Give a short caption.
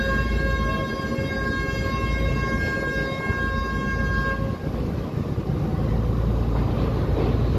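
Sri Lanka Railways S8 diesel multiple unit's horn.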